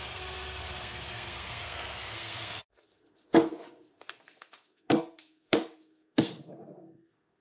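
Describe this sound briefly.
Old wooden boards knocked and shuffled on a workbench.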